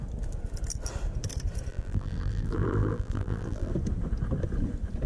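Wind buffeting the camera microphone, with scattered small clicks and knocks from the fish and gear being handled on a plastic kayak deck, and a short muffled sound about two and a half seconds in.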